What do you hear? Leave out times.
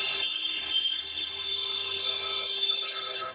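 Car horns honking in long held blasts, several horns of different pitch overlapping.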